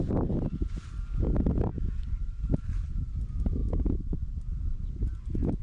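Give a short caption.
Wind buffeting the microphone in loud gusts, with a fishing reel being wound as a carp is played on a bent rod.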